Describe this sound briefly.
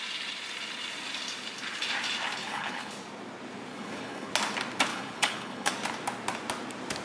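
Soaked soybeans poured from a plastic basket into the stainless-steel hopper of a soybean grinder.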